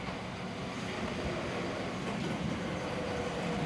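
Ichibata Electric Railway 1000 series electric train running in with a low rumble and a faint steady whine, its wheels knocking over rail joints a few times in the second half.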